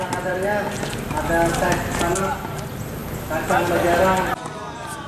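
Voices of people talking and calling out on open tennis courts, with scattered sharp pops of tennis balls being struck by rackets and bouncing during a rally. The sound dies down to a lull for the last second.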